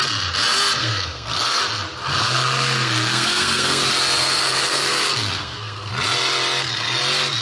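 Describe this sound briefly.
Monster truck engine revved hard again and again.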